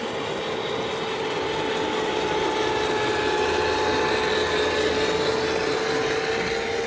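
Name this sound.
RC truck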